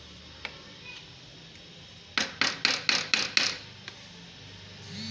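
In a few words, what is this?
wooden spoon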